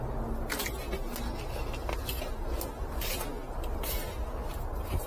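Gloved hands working potting mix around a repotted kumquat in a plastic nursery pot: scattered light rustles and short sharp clicks, the two loudest a little over half a second in and just under one and a half seconds in.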